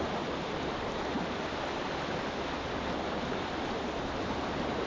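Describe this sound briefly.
Steady rush of river whitewater surging around a canoe held surfing on a standing wave, with a few brief low thumps through it.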